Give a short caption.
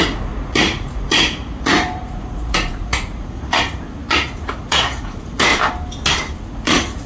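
A hand tool striking and chipping at ice on the driveway paving.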